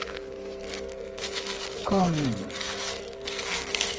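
Clear plastic wrapping crinkling as hands handle it around a lump of cold porcelain modelling paste, in short rustles in the second half.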